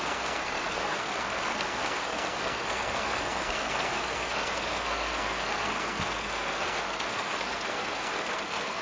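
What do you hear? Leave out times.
A steady, even rushing hiss that stays unchanged throughout, with no voices.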